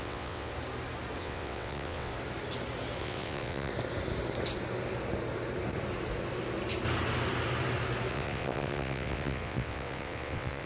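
Steady low hum and hiss of room noise, with a few faint clicks. The hiss grows louder about six and a half seconds in, and a few light knocks follow near the end.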